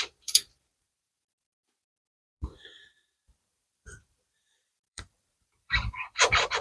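Scattered clicks and knocks of hand tools and metal parts being handled at the engine's thermostat housing and coolant hose. A quick run of rapid clicking comes near the end.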